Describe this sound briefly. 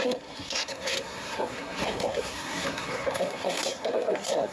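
Knife scraping and sawing at the plastic nozzle of a silicone cartridge.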